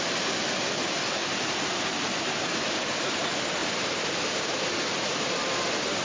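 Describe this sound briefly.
Water pouring over a dam spillway and churning in the pool below: a loud, steady rush.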